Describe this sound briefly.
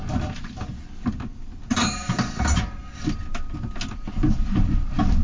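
Microwave oven being lifted and worked back into its wooden overhead cupboard housing: irregular knocks, bumps and scrapes of the metal case against the cabinet.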